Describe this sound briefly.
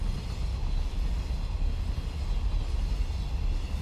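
Container freight train wagons rolling past at speed, a steady loud low rolling noise from wheels on rail.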